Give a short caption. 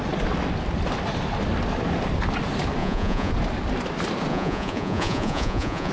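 Wind buffeting the microphone in uneven gusts, with scattered short clicks and scrapes.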